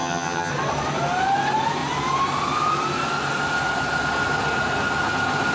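CNC lathe spindle spinning up: a whine rising in pitch for about three seconds, then holding steady once the chuck is at speed, over the running machine and its coolant spray.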